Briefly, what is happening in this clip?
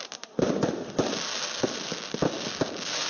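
Fireworks display: aerial shells launching and bursting in quick succession.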